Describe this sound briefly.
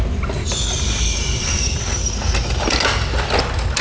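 Plastic clicks and clatter of a die-cast toy car being handled and set on the lift of a Hot Wheels Ultimate Garage playset.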